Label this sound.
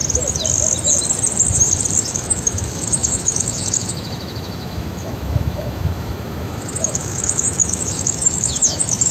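insects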